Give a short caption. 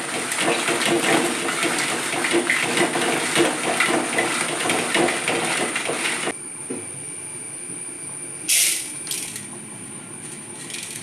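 Dried red chillies and spices being dry-roasted and stirred in an aluminium pan.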